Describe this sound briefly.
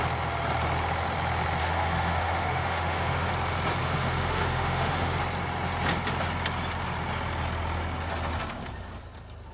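Eicher 548 tractor's diesel engine running steadily under load, driving a rotavator that churns through the soil.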